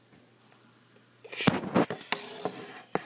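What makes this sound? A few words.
camera handling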